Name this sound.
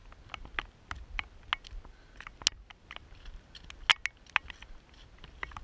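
footsteps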